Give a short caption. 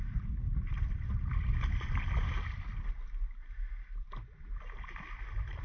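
Water splashing and sloshing at the side of a small boat as a hooked cobia thrashes at the surface, over a steady low rumble.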